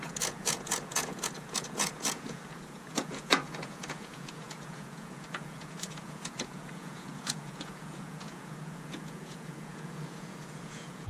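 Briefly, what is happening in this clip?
Plastic zip tie being drawn tight around car wiring, its ratchet clicking in quick runs, with small handling knocks in between.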